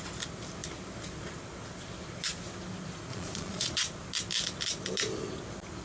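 Plastic food packaging being handled and opened by hand: a few light ticks, a sharp crackle, then a quick flurry of crinkling snaps near the end.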